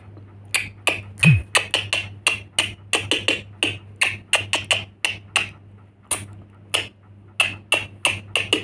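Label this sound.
lorikeet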